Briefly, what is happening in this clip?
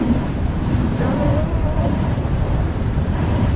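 Loud, steady rush of wind over the microphone of a camera worn by a wingsuit pilot in fast flight.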